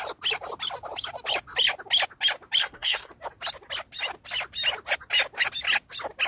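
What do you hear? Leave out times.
Chukar partridges calling.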